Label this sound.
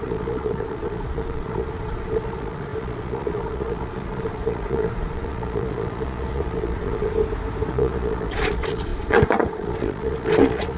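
mallet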